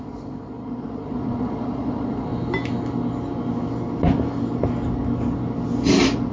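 A measuring spoon knocks once, sharply, against a small glass bowl a little past midway. There is a faint ringing clink before it and a short scrape near the end, over a quiet low hum.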